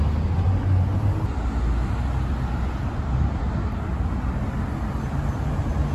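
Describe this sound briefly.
Buses running in street traffic, their diesel engines giving a steady low rumble, with a few short high air-brake hisses.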